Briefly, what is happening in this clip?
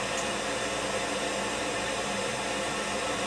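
York gas furnace firing: the inducer draft blower motor running steadily together with the lit gas burners, a constant whooshing hum with steady tones through it.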